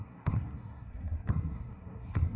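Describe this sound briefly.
A basketball bouncing on an asphalt court as a player dribbles slowly.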